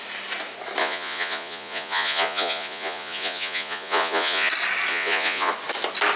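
Scattered clicks, knocks and scrapes of a stock AMD CPU cooler being wiggled back and forth on its retention bracket while its clips are worked onto the hooks on both sides. There is a brief scrape about four seconds in and the sharpest click near the end.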